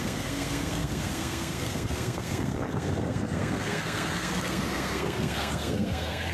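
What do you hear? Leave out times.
Heavy diesel dump truck engine running with a steady low rumble, wind buffeting the microphone over it.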